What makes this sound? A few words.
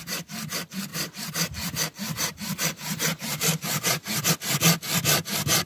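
hand saw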